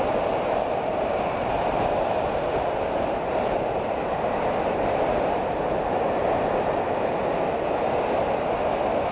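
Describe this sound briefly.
Steady rush of wind from air flowing past a camera mounted on a hang glider's wing in flight, with a faint wavering whistle above it.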